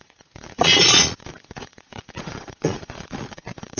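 Long bent metal bar shifted across a dirt floor, scraping and clinking briefly about a second in, with a smaller scrape near the end.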